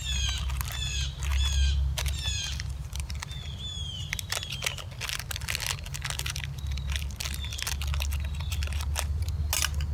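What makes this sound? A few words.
bird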